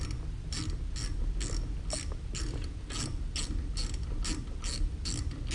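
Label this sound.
ratchet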